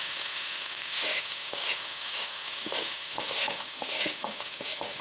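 Fried rice sizzling in a steel wok as it is stirred with a metal spatula. The spatula scrapes and taps against the pan repeatedly, most often in the second half.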